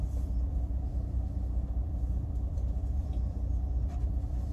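Inside a bus cabin: the bus's engine and running gear make a steady low rumble with a faint constant hum over it.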